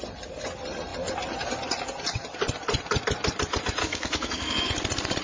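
Single-cylinder horizontal diesel engine starting: its firing strokes come faster and faster, then settle into steady running near the end.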